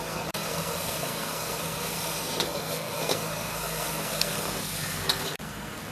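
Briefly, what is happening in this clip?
Steady roar and hum of a high-output gas wok burner, with a few sharp clinks of a metal spatula striking the iron wok as it stir-fries.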